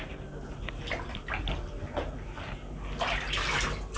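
Hands handling fabric and a tape measure on a table: light, scattered rustles and small taps, with a louder rustling swish of the cloth a little after three seconds.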